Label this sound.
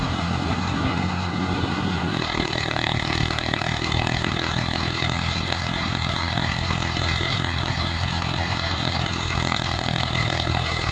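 tractor engine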